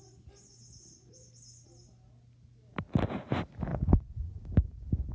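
Low steady hum, then from about three seconds in a phone camera being picked up and handled: rubbing on the microphone and a run of sharp thumps and knocks.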